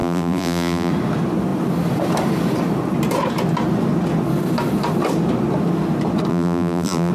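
Light clicks and taps from handling an HO scale model turntable bridge as it is fitted back over its pit: a handful of scattered small knocks, the clearest around the middle and one near the end, over a low steady hum.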